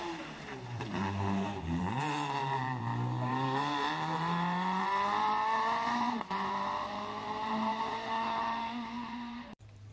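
Rally car engine revving hard: the revs fall as it slows for a hairpin about half a second in, then climb through the gears as it accelerates away, with a brief break for a gear change near seven seconds. The sound cuts off suddenly near the end and another car's engine starts up.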